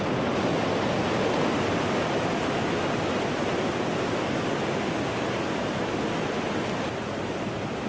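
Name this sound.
tsunami water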